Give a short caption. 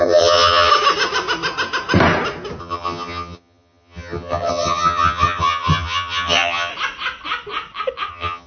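Babies laughing in long runs of quick, rhythmic giggles and belly laughs, a few clips in a row with short breaks between them.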